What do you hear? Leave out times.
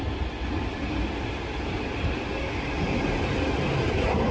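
Red Meitetsu electric train pulling into an underground platform.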